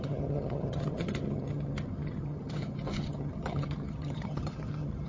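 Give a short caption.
Several cats eating from shallow plastic trays: irregular small clicks and crunches of chewing, over a steady low background rumble.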